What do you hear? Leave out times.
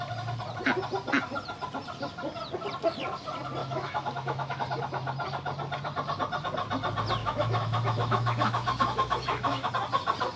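Chickens clucking among a flock of domestic ducks feeding.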